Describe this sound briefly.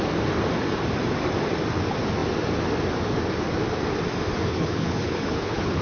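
Steady wash of sea water lapping close by, with some wind on the microphone.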